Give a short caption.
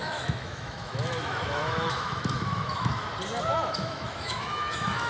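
Busy gym during a basketball game: many voices of spectators and players talking and calling out over one another.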